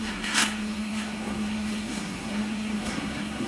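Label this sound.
hand tools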